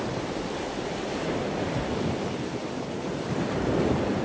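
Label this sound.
sea waves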